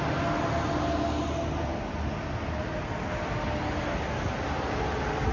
Sound effects > Vehicles
Sun Dec 21 2025 (4)
road, truck, highway